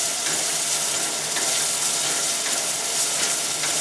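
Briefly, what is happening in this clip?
Steam hissing and sputtering from a standing Victorian Railways J-class oil-fired steam locomotive as steam escapes around its cylinders and wheels, with a faint steady hum underneath.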